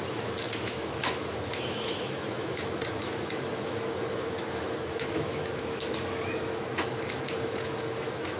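Pet rat gnawing hard food with its sharp front teeth: a run of crisp, irregular crunching clicks, a few a second, over a steady hum.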